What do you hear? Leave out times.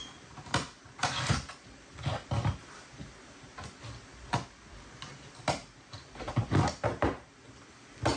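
Bit screwdriver working screws out of a metal hard-drive enclosure: irregular sharp clicks and short scrapes of metal on metal. Some of the screws are stripped.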